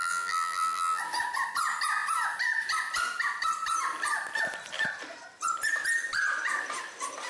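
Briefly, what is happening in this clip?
Two-month-old puppy whining and crying almost without a break: high, wavering whines that step up and down in pitch.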